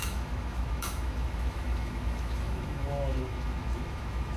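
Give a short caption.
A metal ladle clinking and scraping against a wok of coconut-milk stew a few times as a portion is scooped out, over a steady low hum.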